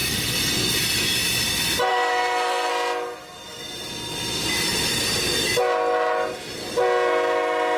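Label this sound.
train horn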